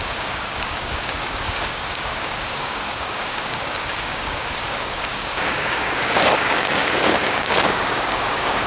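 Wood fire burning under cow feet being singed, a steady hiss with scattered sharp crackles. A few louder rustling swishes come about two-thirds of the way through.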